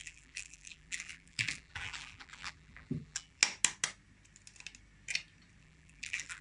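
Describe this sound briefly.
Raw eggs cracked one after another against the edge of a metal fork: clusters of sharp taps and shell cracks, with scraping of shell on the fork.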